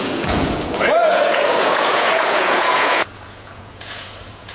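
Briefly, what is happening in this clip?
Table tennis rallies: the ball clicks quickly back and forth off the bats and table. Between points there are bursts of crowd noise and shouts, in several waves with quieter gaps between them.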